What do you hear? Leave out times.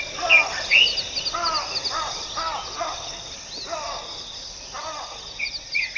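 Birds calling in repeated short, curved notes over a steady high-pitched insect trill.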